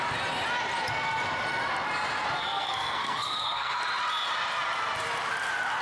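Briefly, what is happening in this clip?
Busy indoor volleyball court during a rally: many voices of players and spectators, with sneakers squeaking on the court surface and a few sharp ball hits. The whole din is steady, with no pauses.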